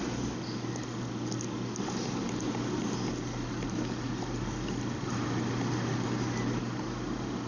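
Small knife chopping hard-boiled egg on a miniature wooden cutting board: light, irregular taps of the blade on the wood, over a steady low hum.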